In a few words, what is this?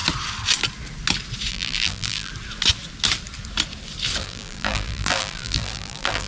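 wood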